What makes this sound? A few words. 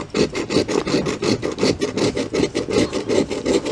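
scratch ticket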